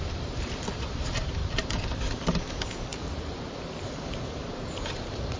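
Gray squirrel feeding in seed on a feeder table close to the microphone: a scatter of small sharp clicks and crunches as it picks through and cracks seeds, with one louder knock about two seconds in, over a low steady background rumble.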